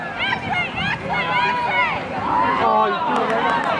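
Several high-pitched voices shouting and calling out over one another, the yelling of players and spectators during a game, with one louder shout about three seconds in.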